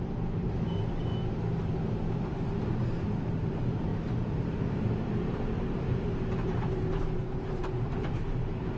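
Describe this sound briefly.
Case IH tractor engine running steadily under load at field speed, heard from inside the cab.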